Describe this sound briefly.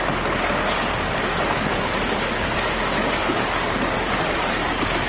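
Water gushing out of a fish-stocking truck's tank and down a metal slide chute into a lake, carrying live catfish and splashing.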